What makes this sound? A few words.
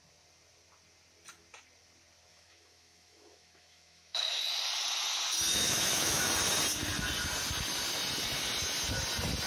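tile cutter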